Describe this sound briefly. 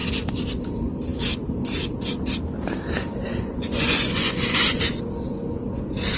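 Blades and a metal scraping tool cutting and scraping through packed sand, with gritty rasping strokes as the grains crumble away.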